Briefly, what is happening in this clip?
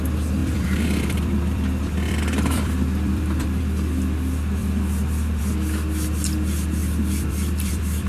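Steady drone of a GAZelle light truck's diesel engine and road noise, heard inside the cab while driving, with light rustling and small clicks over it.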